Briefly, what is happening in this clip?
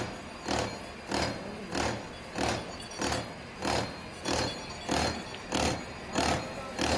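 Horizontal milling machine running, its arbor-mounted milling cutter cutting a steel block.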